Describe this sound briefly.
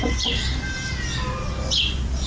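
Desi chickens clucking and calling from a backyard cage.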